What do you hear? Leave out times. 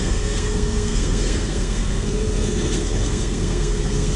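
Boat engine running with a steady low rumble.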